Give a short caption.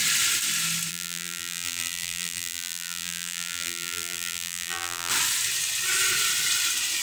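Chopped onion, carrot and tomato masala sizzling in a non-stick frying pan as it is stirred with a spatula.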